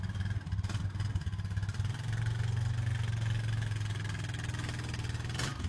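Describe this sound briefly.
The single-cylinder engine of a brand-new Honda Rancher 420 ATV running.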